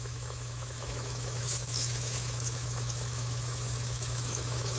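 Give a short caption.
Flour-dredged chicken pieces frying in a pan of hot vegetable oil.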